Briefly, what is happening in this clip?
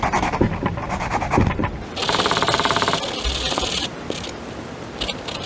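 Wooden dowel end rubbed rapidly back and forth on a sanding block, a fast scratchy rasp.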